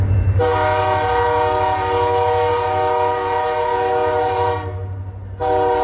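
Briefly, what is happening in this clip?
Canadian Pacific diesel locomotives approaching and passing, their multi-note air horn sounding a series of blasts.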